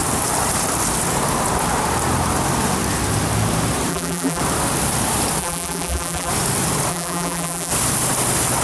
Walhain, Belgique - Wind in barley
A small wind in barley field.
7 August 2016, 14:30